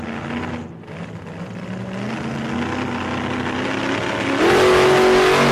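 Motor vehicle engine revving, its pitch sliding up and down, then rising sharply and getting louder about four and a half seconds in.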